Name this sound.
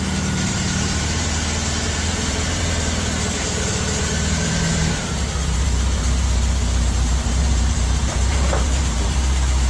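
car engine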